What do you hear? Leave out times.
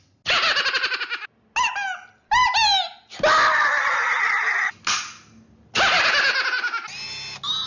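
A man screaming and yelling in short, loud bursts.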